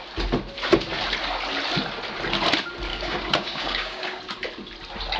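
Water splashing and sloshing as a long-handled scrub brush is worked around inside a water barrel, with irregular sharp knocks and splashes every half second or so.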